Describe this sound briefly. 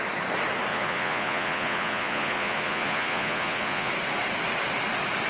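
Small waterfall spilling over a stone ledge into a creek.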